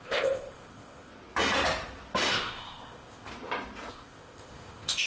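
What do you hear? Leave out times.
Stainless steel bowls, a colander and a pot knocking together, a string of metallic clatters.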